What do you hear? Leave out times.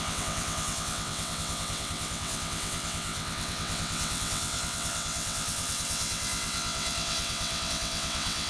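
Sawmill band saw running steadily as its blade cuts through albasia (sengon) logs, with the machine's constant drone and the hiss of the cut.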